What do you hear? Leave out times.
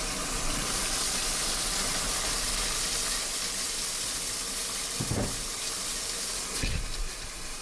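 Steady rushing hiss of a large aluminium steamer pot of water heating on the stove.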